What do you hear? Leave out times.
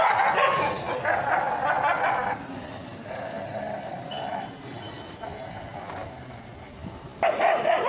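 Dogs fighting, with barking, yipping and whining.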